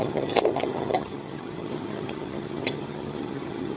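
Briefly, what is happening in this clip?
Small metallic clicks and taps of a hex key working the mounting bolts of an inline skate frame fitted with angled wedge shims.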